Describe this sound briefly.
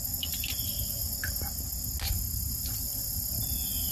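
Water sloshing and dripping in a plastic bucket of bluegill as it is carried, with scattered drips and knocks.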